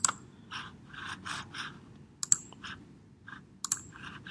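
Computer mouse clicks, a pair near the start, one about halfway and another pair near the end, with softer keyboard taps between them.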